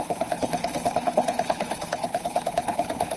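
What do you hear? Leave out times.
Handmade model saddle steam engine running steadily: a rapid, even mechanical beat.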